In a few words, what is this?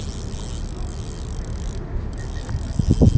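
fishing reel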